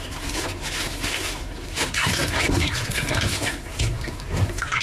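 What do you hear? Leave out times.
Tap water running into a stainless steel sink as leafy greens are rinsed by hand in a metal colander, with splashing and clattering.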